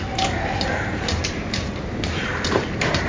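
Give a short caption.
Close-up eating sounds: wet chewing and lip smacks of mashed pomelo pulp, with fingers scraping and tapping on a steel plate, heard as many sharp clicks.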